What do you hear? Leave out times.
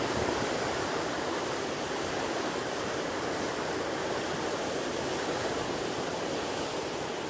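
Heavy sea surf breaking and washing over rocks in a steady rush of white water, swelling in surges.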